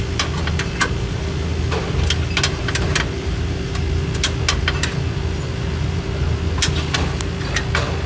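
Irregular sharp metallic clicks and taps of hand tools working at a bolt on the compressor's sheet-metal frame, over a steady low hum.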